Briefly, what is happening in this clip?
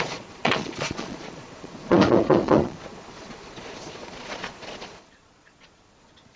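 Hard knocking on a door in three bursts of quick knocks.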